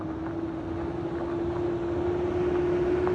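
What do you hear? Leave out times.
Minivan with a loaded roof bike rack driving up a dirt road and passing close by.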